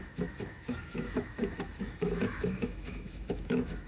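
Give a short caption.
Crumpled tissue paper rubbed and dabbed across a laptop motherboard, an irregular run of quick scuffs and pats as thinner is wiped off the board.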